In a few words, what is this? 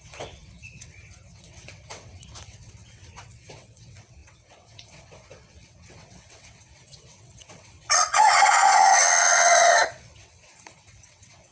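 rooster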